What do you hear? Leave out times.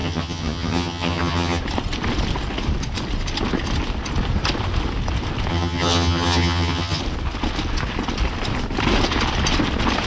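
Mountain bike ridden fast over a rooty dirt trail: continuous clatter and rattle of the bike over roots and bumps, with tyre noise and wind rumble on the action-camera microphone.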